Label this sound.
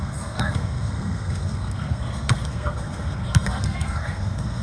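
volleyball hit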